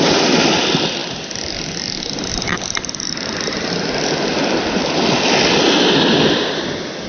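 Small waves washing up onto a sandy shore, swelling twice and ebbing between, with two sharp clicks close together about two and a half seconds in.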